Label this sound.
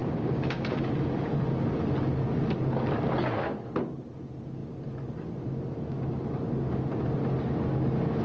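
cereal pouring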